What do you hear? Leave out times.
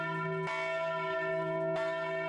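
A large bronze church bell swinging full circle in the belfry, heard close up.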